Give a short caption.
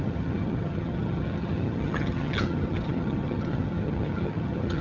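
Steady low room hum, like an air conditioner running.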